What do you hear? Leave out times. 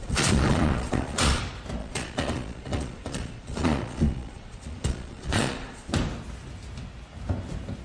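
Galvanized sheet-metal duct elbow knocking, clunking and scraping as it is pushed and twisted against a hole cut in wall board. The hole is slightly too small for the elbow, so it does not slide in. The knocks come at uneven intervals.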